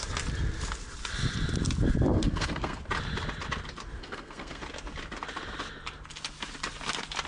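Plastic bag crinkling and plastic tubs being handled, with scattered small clicks and taps.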